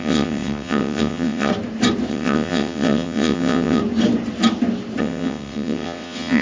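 Small tubing cutter being turned around a copper refrigerant liquid line, ticking regularly about two to three times a second as the wheel works round the pipe.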